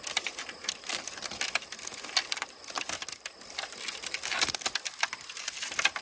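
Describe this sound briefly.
Green bamboo poles knocking and clattering against one another as they are handled and gathered into a bundle, with rustling of dry leaves.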